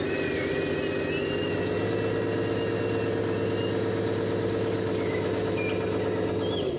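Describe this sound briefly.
Radio-controlled FAW model dump truck running: a steady electric motor and gear hum with a whine, with small birds chirping.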